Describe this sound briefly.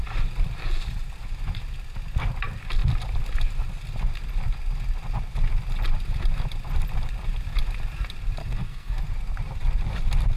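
Mountain bike riding down a rough dirt singletrack, heard from a body-mounted action camera: wind buffeting the microphone with a steady low rumble, and frequent knocks and rattles as the bike jolts over bumps in the trail.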